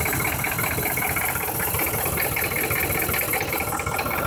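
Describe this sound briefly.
Turbocharged 6.2 L diesel V8 of a 1986 Chevy K20 idling with a rough, rattling clatter.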